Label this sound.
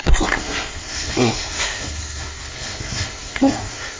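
dog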